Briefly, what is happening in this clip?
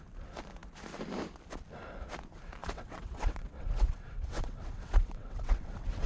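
Footsteps along a narrow dirt path between tea bushes.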